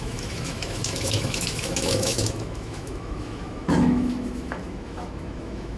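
Tap water running and splashing in a stainless-steel sink as green chillies are rinsed by hand. About three and a half seconds in there is a single loud knock with a short ring.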